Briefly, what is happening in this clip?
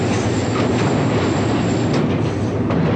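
Steady running noise heard from inside the cab of a Pakistan Railways HGMU-30R diesel-electric locomotive, with the wheels clattering over the rails of a steel truss bridge.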